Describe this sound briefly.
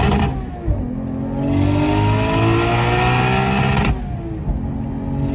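A Nissan S13's swapped 1JZ inline-six heard from inside the cabin, accelerating hard in several pulls.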